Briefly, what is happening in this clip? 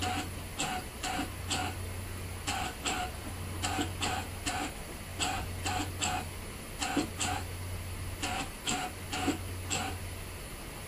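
Brother ScanNCut DX SDX1200 cutting machine drawing with a pen.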